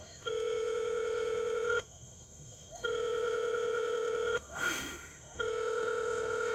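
Mobile phone ringback tone over the phone's loudspeaker: a steady low tone sounding three times, each about a second and a half long with about a second's pause between, the sign that the called number is ringing and not yet answered. A brief rustling noise falls between the second and third ring.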